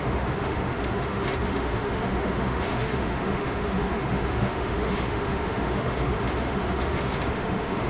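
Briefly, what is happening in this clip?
Steady mechanical hum of a fan, with scattered sharp clicks and crackles from metal tongs on aluminium foil as pieces of fish are turned.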